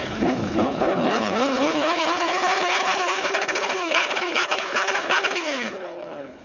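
A scooter engine revving hard, its pitch swinging up and down repeatedly, then falling away and fading about five and a half seconds in.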